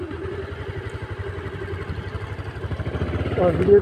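Motorcycle engine running under way, a fast, even firing pulse with a steady engine note. A man's voice starts near the end.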